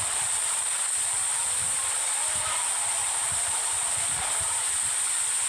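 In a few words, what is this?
hiss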